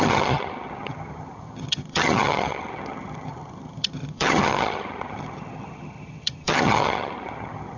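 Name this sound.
pistol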